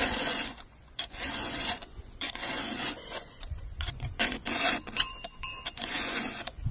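Round chainsaw file rasping across the cutter teeth of a chainsaw chain, one scraping push stroke about every second with short pauses between. This is the chain being sharpened tooth by tooth.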